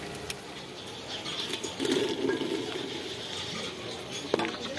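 Diced potatoes tipped into a metal pot of hot tomato masala on a wood fire: a rushing burst of sizzling about two seconds in, with a few sharp clicks and knocks of the pot around it.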